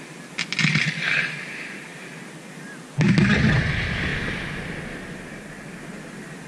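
Aerial firework shells: a quick cluster of cracks and pops about half a second in, then two loud bangs in quick succession as two shells burst, their rumble echoing away over the next couple of seconds.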